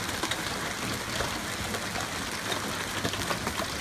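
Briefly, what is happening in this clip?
Hailstones falling hard onto pavement, lawn and parked cars: a steady, dense clatter of countless small sharp impacts over a rushing hiss.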